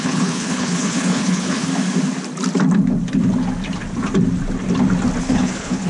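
Outboard motor on a small aluminium boat running steadily under a constant hiss. About two and a half seconds in, a deeper rumble joins and the sound gets a little louder.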